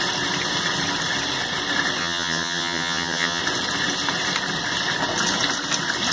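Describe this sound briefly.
Tap water running steadily into a stainless-steel sink, an even rushing that holds at one level throughout.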